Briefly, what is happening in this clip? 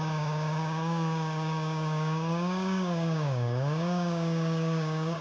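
Chainsaw running at high revs cutting into a beech trunk.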